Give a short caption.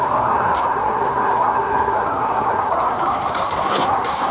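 Hands raking and sifting through loose, damp compost on a plastic tarp: a soft crumbly rustle with scattered light crackles and clicks, over a steady background hiss.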